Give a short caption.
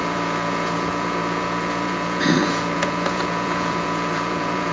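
Steady electrical hum made of several fixed tones: the background hum of the room and recording setup.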